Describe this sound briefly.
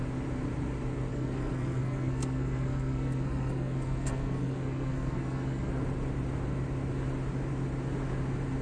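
Steady road noise inside a car's cabin while cruising on a motorway: tyre noise on the road surface and engine drone, with a strong low hum that stays level throughout.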